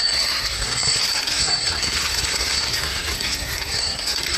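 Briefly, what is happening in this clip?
Bicycle tyres rolling over a loose gravel trail, a continuous crunching hiss with wind rumble on the microphone. A high, steady whine comes and goes throughout.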